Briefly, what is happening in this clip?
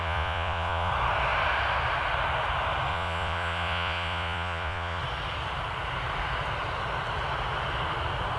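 Jet engines of a Boeing 757-200 airliner at takeoff thrust as it lifts off and climbs away.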